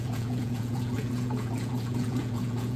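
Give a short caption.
Washing machine running: a steady motor or pump hum under the noise of moving water.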